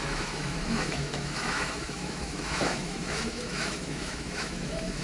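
Macaroni and vegetables being stirred with a spoon in a steel frying pan: soft scraping and tossing strokes every second or so over a steady hiss from the pan on the stove.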